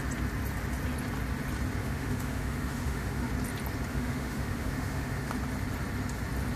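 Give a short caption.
Pork wontons deep-frying in hot oil in a pan: a steady sizzle with small scattered crackles.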